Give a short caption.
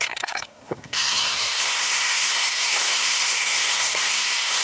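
Dremel rotary tool with a small cutting bit running at high speed, cutting a groove through the cured fiberglass and resin of a surfboard, with a vacuum running alongside.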